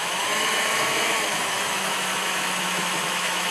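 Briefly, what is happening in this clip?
Cordless drill with a 3/16-inch bit drilling out a rivet hole through the snowmobile's tunnel: a steady motor whine whose pitch sags and recovers a couple of times as the bit bites under load.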